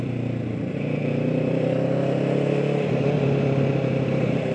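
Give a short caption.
Motorcycle engine running under way.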